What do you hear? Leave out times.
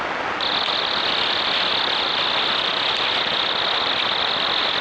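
Steady hiss of a trail camera's microphone with an insect trilling.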